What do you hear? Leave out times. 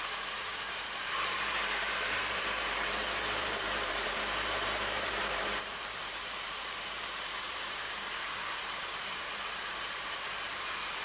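Band sawmill running, its blade cutting lengthwise through a large timber.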